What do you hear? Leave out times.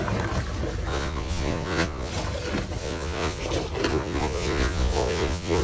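Calf tearing and chewing fresh-cut green grass: an irregular run of crunching chews and rustling blades.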